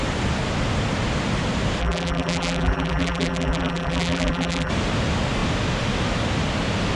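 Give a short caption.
Augrabies Falls on the Orange River in flood, a huge volume of water pouring into the gorge with a loud, steady rush that does not let up.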